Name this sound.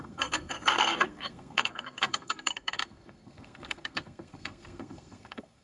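equipment handling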